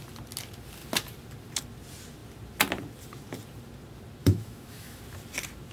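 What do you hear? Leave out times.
Hands opening a trading-card box, the wrapping and cardboard rustling and tearing with scattered light taps and one thud.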